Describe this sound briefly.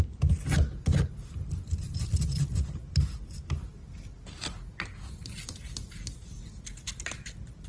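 A toothbrush scrubbing dried dirt off a plastic toy monster truck: close, soft scratching and scraping of bristles.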